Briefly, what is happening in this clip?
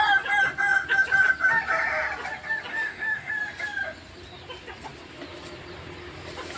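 Kukuak balenggek roosters crowing.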